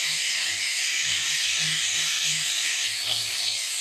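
Angle grinder disc grinding the steel jaw of blacksmith's tongs: a steady, high-pitched hissing grind with no letup.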